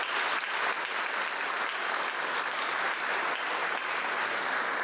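Audience applauding, a steady dense clapping by a large audience in a reverberant hall.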